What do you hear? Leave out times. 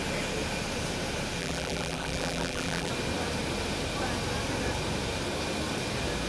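Inside a moving NABI 416.15 diesel transit bus.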